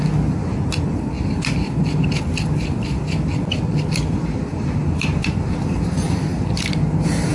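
Irregular small metallic clicks and taps from a screwdriver and loose brass contacts and screws being handled while a magnetic contactor is taken apart, with a short scraping rub near the end.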